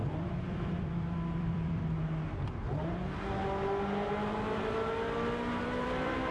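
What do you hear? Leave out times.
Ferrari 360 Spider's V8 with a Tubi exhaust accelerating hard through the gears of its six-speed manual, heard from the open cockpit. The engine note climbs in long rising sweeps and drops back at each upshift.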